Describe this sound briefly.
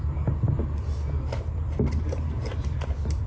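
Sharp little plastic clicks and taps as fingers work the cassette door of a Cricket talking doll onto its hinge prongs.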